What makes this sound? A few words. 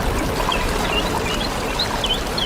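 running water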